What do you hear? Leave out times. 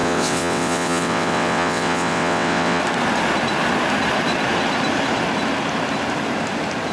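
Heavy Mack prime movers hauling oversize mining dump truck loads passing close by: diesel engines running and heavy tyre noise on the road.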